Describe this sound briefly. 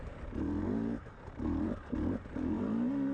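KTM 300 two-stroke enduro bike running under the rider.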